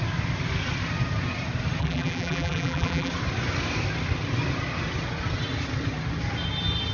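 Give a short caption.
Steady low rumble of outdoor street background noise.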